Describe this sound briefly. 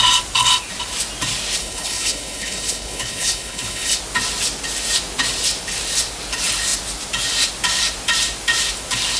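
A bristle paintbrush stroking a dark wood finish onto a wooden cutter base.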